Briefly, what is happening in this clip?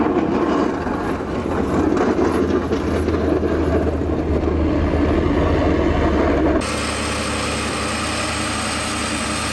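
Heavy snowplow truck's engine running under load as its front blade pushes through deep snow, a dense steady rushing drone.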